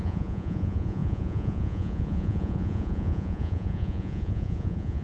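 Astra Rocket 3.3's first-stage engines, five Delphin engines, during ascent: a loud, steady low rumble.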